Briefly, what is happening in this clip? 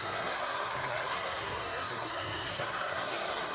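Basketball game noise in a large gym: a ball bouncing on the hardwood court amid indistinct players' voices, a steady, dense din with no single loud event.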